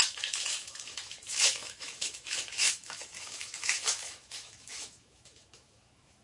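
Plastic foil wrapper of a 2013-14 Score hockey card pack being torn open and crinkled in the hands, crackling in bursts for about five seconds, then stopping.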